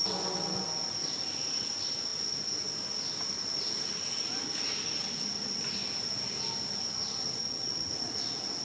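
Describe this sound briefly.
Insects buzzing in one steady, high-pitched tone that holds throughout.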